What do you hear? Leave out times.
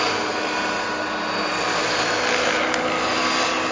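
Radio-controlled Bell LongRanger scale helicopter on T-Rex 600 mechanics in flight, a steady whine of rotor and drive.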